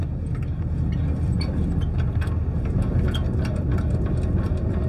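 Engine idling steadily with a low rumble, with scattered light clicks and ticks from the trailer's tongue-jack crank.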